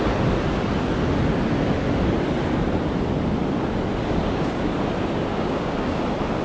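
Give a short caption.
Small surf breaking and washing up a sandy beach, a steady wash that swells and eases as the waves come in, with wind rumbling on the microphone.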